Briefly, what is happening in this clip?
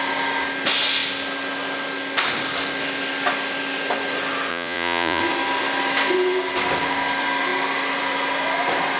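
Haas SL-30T CNC lathe running under power with a steady machine hum, a few sharp clunks and short whines as its turret and axes move.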